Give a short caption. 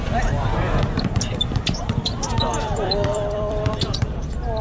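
A basketball bouncing on an outdoor concrete court in play, a string of sharp, irregular knocks, over the voices of student spectators.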